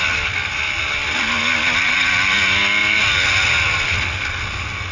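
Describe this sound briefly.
Dirt bike engine being ridden hard on an enduro course: it revs up and drops again over and over.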